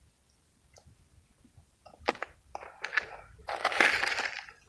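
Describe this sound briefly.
Mothballs and mothball powder crunching and crackling as fingers squeeze and rub them in a plastic tub.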